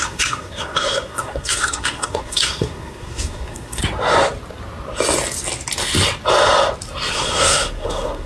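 Close-miked chewing and biting of cooked lobster meat in sauce: quick wet mouth clicks and smacks, then several longer, louder chewing sounds in the second half.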